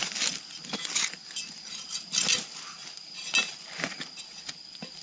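Handling noises as a snared turtle is freed: scattered rustles and light clicks, with two sharp clinks about two and three seconds in.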